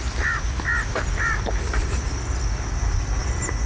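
A bird calling three short times in quick succession, about half a second apart, over a faint steady high-pitched whine.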